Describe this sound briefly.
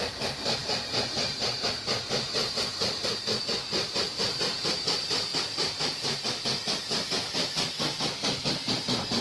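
USA Transportation Corps S160 2-8-0 steam locomotive working a passenger train towards the listener, its exhaust beating in a fast, even rhythm over a constant hiss of steam, growing steadily louder as it approaches.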